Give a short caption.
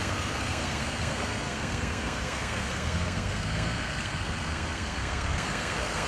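Cars driving through deep floodwater on a road: a steady rush of splashing water and tyre spray over running engines.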